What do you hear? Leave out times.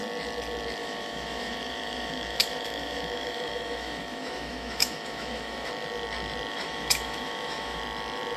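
Cordless electric animal clippers buzzing steadily as they shave the fur from a dog's abdomen in spay preparation.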